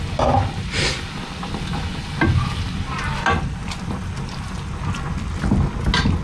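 A wooden spatula stirring shredded chicken and tomato sauce in a metal pot, with a few sharp knocks spread through as the utensils hit the pot.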